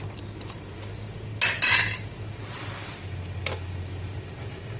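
A metal spoon clinks sharply twice against metal cookware, about a quarter second apart, each ringing briefly, then one lighter click a couple of seconds later, over a low steady hum.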